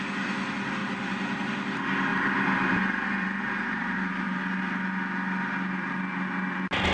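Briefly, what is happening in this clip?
New Holland 396 tub grinder running while round hay bales are loaded into its tub: a steady mechanical drone with a constant hum.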